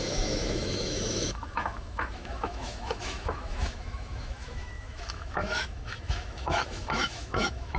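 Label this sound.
knife chopping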